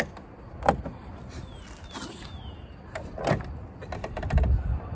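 Plastic M-style colour stripe inserts being pressed into a BMW F10's kidney grille by hand, giving several sharp clicks as they snap into the grille slats, the loudest about a second in.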